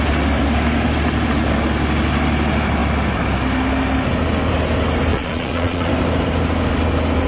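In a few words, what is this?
diesel engine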